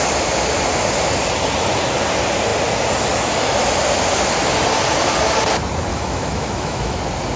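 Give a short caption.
Man-made rock waterfall pouring into a lagoon.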